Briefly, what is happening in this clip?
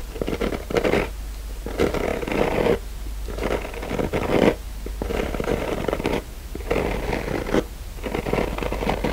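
Fingernails scratching slowly over the textured fabric cover of a zippered sunglasses case: a run of scratch strokes, one after another with short breaks between them.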